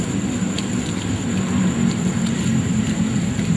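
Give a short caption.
Water running from a tap and splashing over bare feet and onto a plastic basin below, as the feet are rubbed clean by hand.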